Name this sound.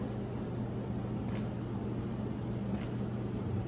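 camera shutter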